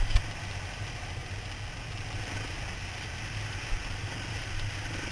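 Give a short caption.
Dual-sport motorcycle engine running at a steady low drone under rushing wind noise from the helmet-mounted camera.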